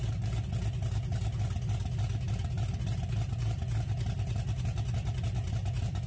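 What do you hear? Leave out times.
LS V8 swapped into a box Chevy Caprice idling steadily at about 800 rpm on its first start-up, with its exhaust still waiting for mufflers.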